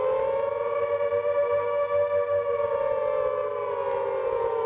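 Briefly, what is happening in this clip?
Civil defence warning siren wailing on two close pitches at once.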